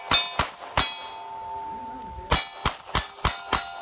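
Revolver fire on steel plate targets: two quick strings of five shots, with a pause of about a second and a half between them. Each hit sets a steel plate clanging, and the plates are left ringing.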